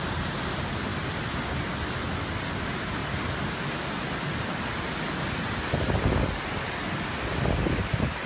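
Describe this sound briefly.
Dam spillway discharging floodwater with all its shutters open.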